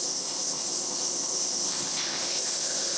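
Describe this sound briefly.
Dental handpiece running steadily as it polishes leftover bracket glue off the teeth after braces removal, with a steady high hiss of air and water spray and a suction tube in the mouth.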